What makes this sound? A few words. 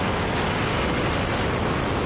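race car engine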